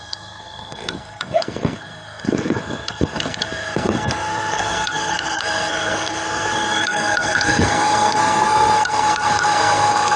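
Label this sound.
welding machine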